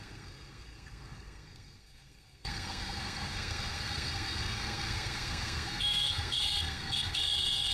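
Single-cylinder engine of a TVS Apache RTR 200 motorcycle running under way, with wind and road noise; it is quieter for about three seconds, then jumps up suddenly. Near the end a horn beeps four times in quick succession.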